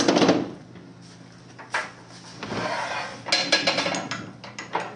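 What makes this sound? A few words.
lathe drilling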